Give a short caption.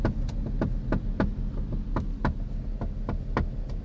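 Taxi driver drumming his hands on the window glass.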